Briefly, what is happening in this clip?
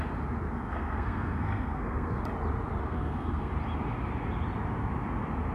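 Outdoor ambience: a steady low rumble.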